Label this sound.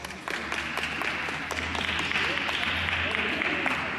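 applause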